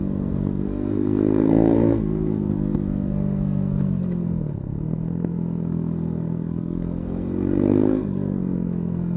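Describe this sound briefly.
KTM 690 Duke's single-cylinder engine under way, revving up hard in several bursts, with its pitch climbing through each one. Between bursts the engine winds back down off the throttle. In two of the bursts the pitch briefly drops and climbs again, as at a quick upshift.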